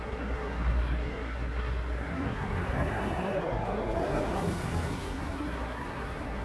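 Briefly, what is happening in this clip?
City street traffic: cars passing one after another over a steady low rumble of engines and tyres.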